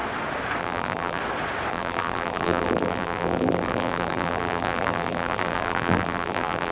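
Heavy thunderstorm rain pouring down in a steady hiss, swelling slightly a little after two and a half and three and a half seconds in.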